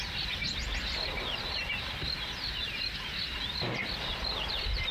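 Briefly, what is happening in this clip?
Outdoor waterhole ambience: many birds chirping over a dense, steady, high-pitched pulsing chorus of small calling animals.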